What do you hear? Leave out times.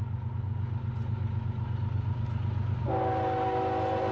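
Horn of CSX 3244, a GE ES44AC-H leading a coal train, sounding a multi-note chord in long blasts over the steady drone of the diesels.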